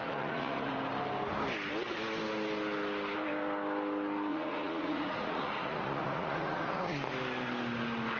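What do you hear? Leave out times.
Porsche sports cars' engines running on a race circuit.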